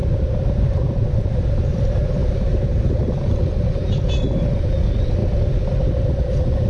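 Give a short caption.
Wind rushing over the microphone of a camera riding along on a moving bicycle: a loud, steady rumble.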